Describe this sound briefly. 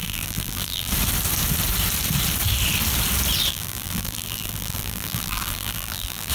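Steady hiss of a water sprinkler spraying the sand arena.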